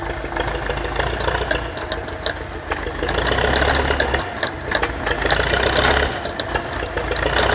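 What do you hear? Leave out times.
MTZ-82 tractor's four-cylinder diesel engine running steadily.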